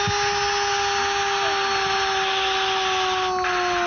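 A male football commentator's drawn-out shout on one held note, sagging slightly in pitch, over a steady hiss: a long goal call.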